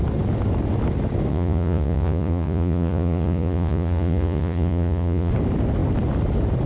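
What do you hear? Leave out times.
Motorcycle cruising at a steady speed: engine and road noise under a constant rush of wind over the microphone.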